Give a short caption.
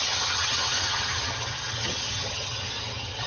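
Onion and garlic sizzling in hot margarine in a wok.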